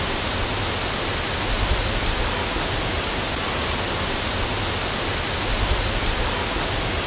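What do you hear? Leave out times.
Wind hissing through the forest trees, a steady noise with no distinct call or knock standing out.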